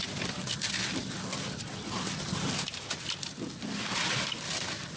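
Sand-cement chunks squeezed and crumbled by hand over a basin of water: irregular crisp crunching and crackling as the lumps break apart, with crumbs and powder falling into the water.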